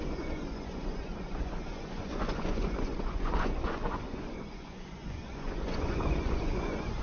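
Mountain bike rolling fast down a dirt singletrack: wind rushing over the camera's microphone, with tyre noise and rattles from the bike that are busiest around the middle.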